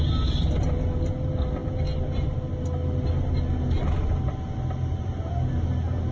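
Komatsu 931XC forestry harvester's diesel engine and hydraulics running as the C144 harvester head is swung between trees: a steady low drone, with a faint whine that steps up in pitch about four seconds in.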